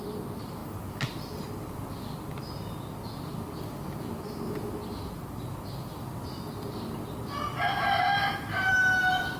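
Two loud pitched animal calls, one right after the other near the end, each under a second long. A single sharp click comes about a second in, over faint high chirping.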